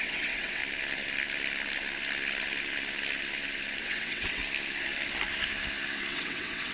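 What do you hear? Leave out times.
Turbine helicopter running on the ground with its rotor turning, a steady engine-and-rotor noise with a high turbine whine.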